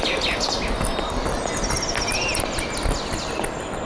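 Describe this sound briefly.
Outdoor ambience of birds chirping and calling in short phrases over a steady background hiss.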